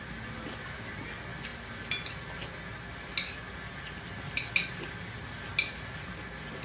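Metal chopsticks and spoons clinking against ceramic plates as food is picked up: about five sharp clinks spread a second or so apart.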